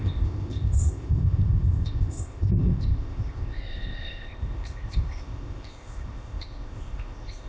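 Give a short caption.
Woodland ambience: small birds chirping on and off.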